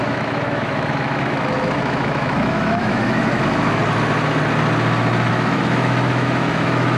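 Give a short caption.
Tractor diesel engine running steadily.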